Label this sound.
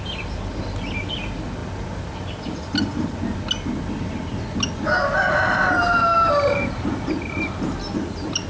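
rooster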